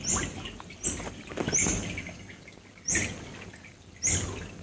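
A bird calling faintly outdoors over near silence: about five short, high calls, roughly a second apart.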